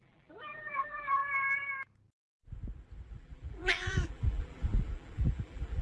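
White long-haired cat meowing twice, short calls about two seconds apart, as a hand pats it on the head, with low thumps and rumble of handling underneath. Before it, a single held, steady tone lasts about a second and a half.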